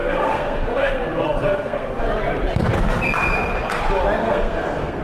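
A dodgeball hits hard once about halfway through, followed about half a second later by a short, steady referee's whistle blast, as the point ends. Players' shouts and chatter run throughout.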